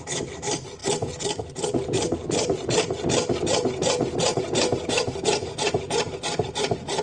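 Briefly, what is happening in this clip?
Coping saw cutting through walrus ivory.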